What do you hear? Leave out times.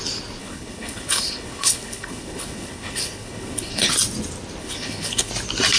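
A person quietly chewing and eating french fries, with soft wet mouth sounds and scattered small clicks and smacks at irregular intervals.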